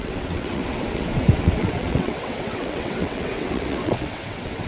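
Ocean surf breaking and washing over a rock platform: a steady rush of white water, with wind buffeting the microphone in low thumps, the strongest a little over a second in.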